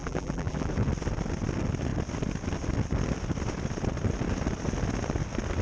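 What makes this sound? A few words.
ice boat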